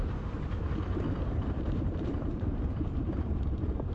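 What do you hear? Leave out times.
Motorcycle engine running, with wind and tyre noise over a rough gravel road.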